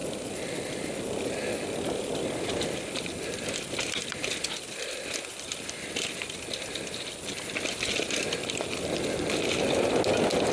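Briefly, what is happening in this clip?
Mountain bike rolling over a dirt forest trail.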